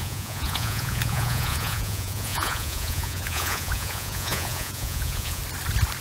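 Wind buffeting the microphone in a steady low rumble, over small waves lapping and splashing at a lakeshore.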